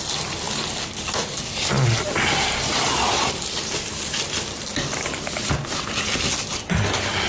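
Rustling and crinkling of the monitor's white protective wrapping sheet as it is pulled back in its cardboard box, with a few soft knocks of handling, the loudest a dull thump about one and a half seconds in.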